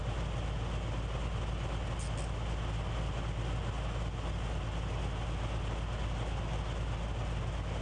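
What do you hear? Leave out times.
Loud, steady low hum of running machinery, unchanging throughout, with a couple of faint high clicks.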